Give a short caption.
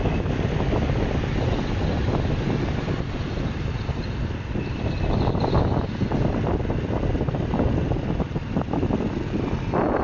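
Riding motorbike's engine and wind rumbling on the microphone in road traffic, with other motorbikes passing.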